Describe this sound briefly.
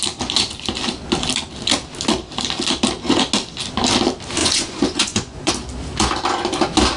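Scissors snipping and scraping through packing tape and cardboard on a shoebox, a dense irregular run of quick clicks and scratches.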